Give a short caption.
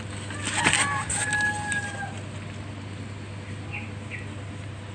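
Newborn kittens mewing in thin, short rising-and-falling cries.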